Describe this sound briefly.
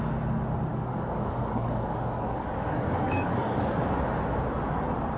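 Steady roadside traffic noise with a vehicle engine running.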